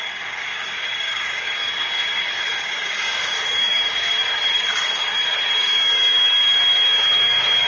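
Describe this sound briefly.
SM42 diesel-electric locomotive approaching slowly with a train, its engine and running noise growing gradually louder. A steady high-pitched whine holds throughout.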